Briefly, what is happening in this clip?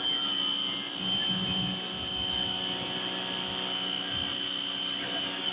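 Electric pressure washer running with a steady high whine while spraying.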